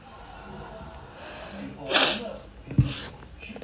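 A woman sneezing once: a short rising intake of breath, then one loud, explosive burst. A sharp knock follows about a second later.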